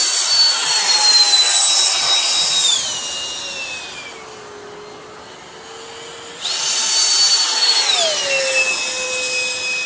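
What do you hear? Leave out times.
High-pitched whine of an RC model jet's electric ducted fan (64 mm alloy fan, 4300 kV motor) as it flies around. It grows loud on three close passes, each ending with a sharp drop in pitch as the plane goes by.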